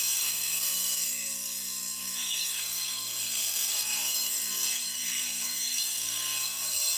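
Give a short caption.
Table saw ripping lengthwise through a 15-inch Camoplast Cobra 1.62 snowmobile track clamped between wooden boards, cutting it down to 14 inches wide. The blade cuts steadily through rubber and wood, with brief dips in load.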